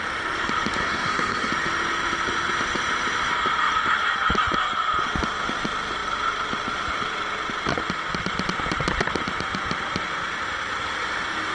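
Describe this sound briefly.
Sodi SR4 rental kart's four-stroke engine running at racing speed as heard from the kart, its note rising and falling a little through the corners.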